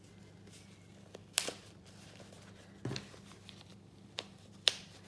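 Press-stud snaps on a cloth nappy cover clicking as they are popped open and pressed shut, about four sharp clicks a second or so apart, the last the loudest, with soft fabric rustling between them. This is the nappy being resnapped from its newborn size out to its largest setting.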